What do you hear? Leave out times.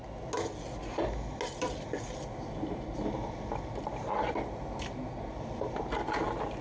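A metal spoon scraping and clanking against a metal baking tray and the rim of a stockpot as chicken pieces are pushed off the tray into the pot.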